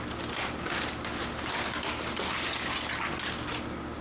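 Irregular clicks and light clatter of rib racks being handled and moved off the grill, over a steady low hum.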